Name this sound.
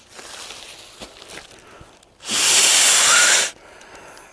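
breath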